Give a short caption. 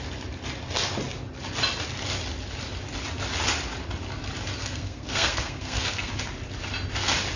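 Packaging being handled: irregular rustling and crinkling in short bursts, louder now and then, over a steady low hum.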